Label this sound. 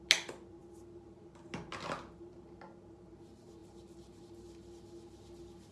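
tube cap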